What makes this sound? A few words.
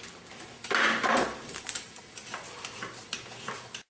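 knife chopping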